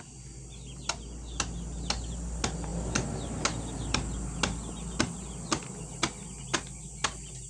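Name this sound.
knife chopping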